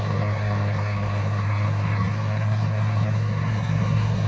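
Tractor diesel engine running steadily at constant speed while pulling a disc harrow: a freshly rebuilt engine on its test run under load.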